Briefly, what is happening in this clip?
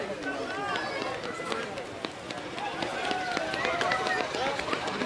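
Overlapping chatter and calls from several people, players and spectators talking at once, with a few short sharp clicks.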